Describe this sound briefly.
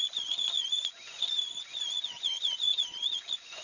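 Dremel rotary tool grinding metal, its high whine dipping and recovering over and over as the bit bears on the metal, to open up misaligned body bolt holes.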